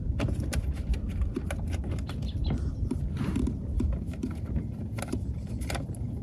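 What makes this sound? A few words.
screwdriver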